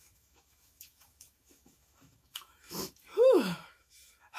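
Soft chewing clicks of crunchy food, then two quick sharp breaths and one loud vocal outburst from a woman that falls steeply in pitch, a reaction to very spicy papaya salad.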